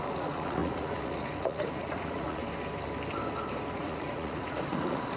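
Steady rush of running water, like a pond pump or aerator, with one short knock about one and a half seconds in.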